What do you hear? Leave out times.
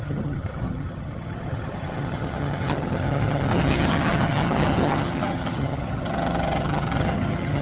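Komatsu WB140 backhoe loader's diesel engine running and revving up and down as the front loader bucket is raised and tipped and the machine drives over gravel.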